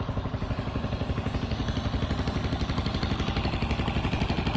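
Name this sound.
boat engine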